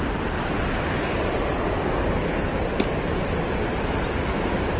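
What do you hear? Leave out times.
Steady, unbroken rushing of river water.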